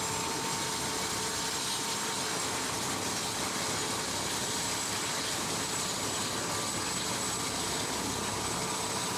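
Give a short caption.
Mil Mi-24P helicopter's twin Isotov TV3-117 turboshaft engines and main rotor running on the ground: a steady turbine whine over the rush of the turning rotor, the whine creeping slightly higher in pitch.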